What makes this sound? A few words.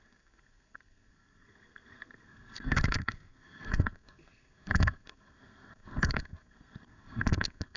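footsteps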